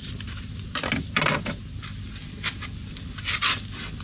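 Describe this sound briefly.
Wood fire crackling and sizzling under a sheep's head being singed on a grill, over a steady low rumble.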